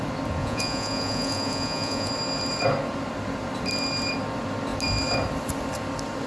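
A medical laser's emission tone beeps as the laser fires at seborrheic keratoses: one long beep of about two seconds, then two short beeps about a second apart. A steady machine hum runs underneath. There is a soft knock as the long beep ends and a few faint ticks near the end.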